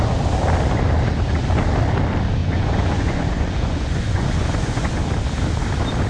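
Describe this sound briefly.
Fishing boat running fast across open water: a steady low engine drone under the rush of the wake and wind buffeting the microphone.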